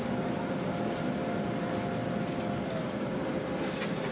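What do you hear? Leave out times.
Automatic shirt-ironing machines and other laundry-press machinery running with a steady mechanical hum and a constant whining tone.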